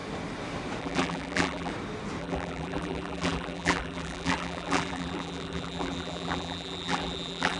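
Class 350 Desiro electric multiple unit arriving along a platform: its wheelsets click over rail joints, mostly in quick pairs as each bogie passes, over a steady rolling rumble. A steady high whine comes in about halfway through.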